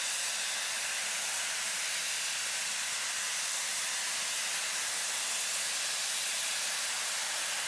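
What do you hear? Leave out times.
Steam locomotive blowing off steam: a steady, loud hiss that holds unbroken throughout.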